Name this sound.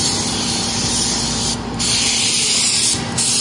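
spray gun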